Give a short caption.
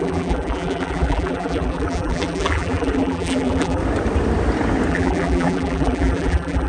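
Steady rushing rumble of an electric fatbike being ridden on a gravel path: wind on the microphone and the fat tyres rolling over gravel, with a few faint clicks.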